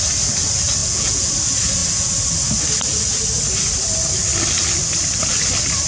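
Steady high-pitched drone of forest insects, with one sharp click about two and a half seconds in.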